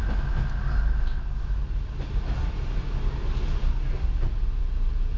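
A Class 107 diesel multiple unit on the move, heard from inside its driver's cab: the underfloor diesel engines and running gear give a steady low rumble. A thin high whine fades out about a second in.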